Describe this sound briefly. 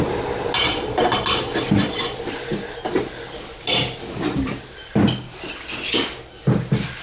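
A spoon clinking and scraping against a small glass bowl as softened butter is scraped out into a stand mixer's steel bowl.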